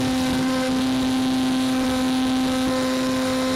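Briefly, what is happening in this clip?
RC model airplane's motor and propeller heard from an onboard camera.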